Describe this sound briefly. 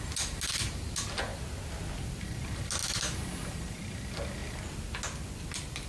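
Hand ratchet clicking in short spurts as the rocker arm adjusting nuts on a Chevy 350 small-block are turned, the rocker arms being set.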